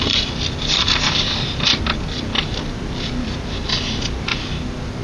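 Paper pages of a book rustling and crinkling as fingers turn and smooth them: a cluster of crisp rustles in the first two seconds, then softer, sparser ones.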